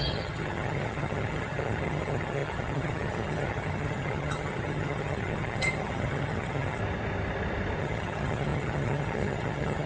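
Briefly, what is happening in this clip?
A few sharp metallic clinks.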